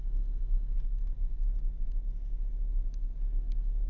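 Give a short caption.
Vehicle driving across a rough grass paddock, heard from inside the cab: a loud, steady low rumble of engine and tyres, with a few faint clicks and rattles.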